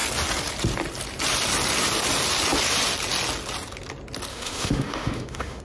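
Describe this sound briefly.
Thin plastic carrier bag rustling and crinkling as it is untied and opened.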